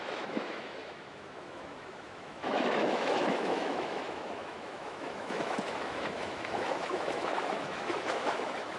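Heavy water splashing as a grizzly bear bounds through a shallow river chasing salmon, over the rush of the stream; the splashing grows suddenly louder about two and a half seconds in and stays uneven.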